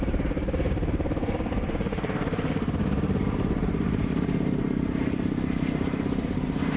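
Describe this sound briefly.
Military helicopters in flight: the steady rotor beat and turbine whine of a Ka-52 attack helicopter passing overhead.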